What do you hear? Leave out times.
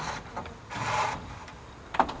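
Wooden drawstop knobs of a large pipe organ being pulled out by hand one after another, giving about half a dozen short wooden scrapes and knocks as the stops for the piece are set.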